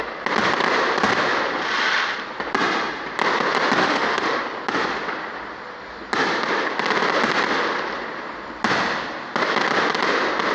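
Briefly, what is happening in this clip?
Aerial fireworks display.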